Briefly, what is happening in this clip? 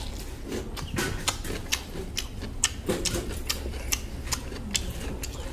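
Hand mixing and squeezing water-soaked rice (pakhala) in a steel bowl and eating it: wet squelches, many short sharp clicks and smacks, and chewing, with a few louder wet bursts.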